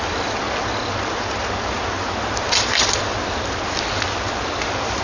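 A Sanshu Kako 'Hi-Story' senko hanabi (Japanese incense-stick sparkler) burning, its glowing bead giving off a couple of sharp spark crackles about three seconds in and two small ticks a second later, against a faint steady hiss.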